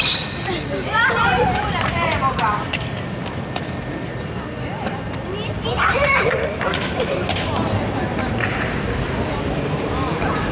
children, trams, pigeons in a big park, center of Zagreb
City of Zagreb, Croatia, 13 July 2001, 18:00